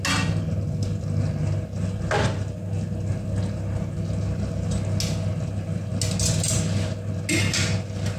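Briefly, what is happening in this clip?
A metal utensil knocking and scraping against a metal cooking pot during stirring: a few separate clinks spread out.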